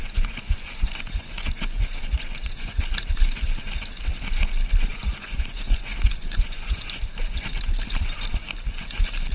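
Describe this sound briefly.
Cannondale Trail 7 mountain bike rolling slowly over a dirt and stony trail: a steady rattle of many small knocks and clicks from the bike and tyres over stones, over a constant low rumble.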